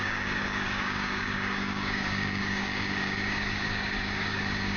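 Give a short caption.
Turbocharged Ursus tractor's diesel engine running steadily under heavy load while pulling a plough.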